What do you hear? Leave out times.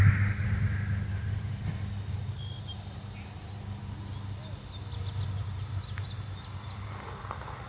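Steady high-pitched chorus of insects, with a low rumble underneath that swells briefly a couple of times.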